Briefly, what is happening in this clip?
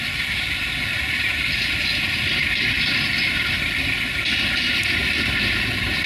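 An ADH11 diesel multiple unit approaching at low speed.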